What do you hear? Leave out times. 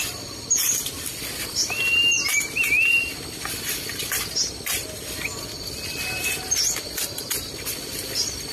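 Dry corn leaves and stalks rustling and crackling in sharp snaps as someone moves through a stand of ripe corn, with small birds chirping short pitch-gliding calls and a steady high whine in the background.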